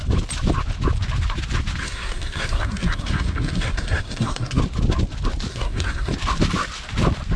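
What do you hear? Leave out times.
Cocker spaniel panting hard as it runs, heard up close from a camera strapped to its back.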